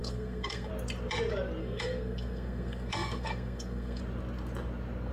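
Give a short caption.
Thin metal chopsticks clicking and scraping against a nonstick frying pan as a dumpling is picked up: a handful of sharp, irregular clicks.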